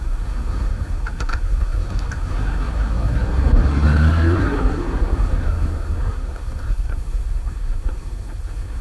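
Toyota 4Runner engine pulling the truck through snow as it drives past. Its pitch rises about two and a half seconds in over a steady low rumble, with a single thump about three and a half seconds in.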